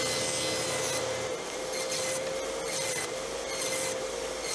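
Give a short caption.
Table saw running steadily while its blade rips thin wood strips.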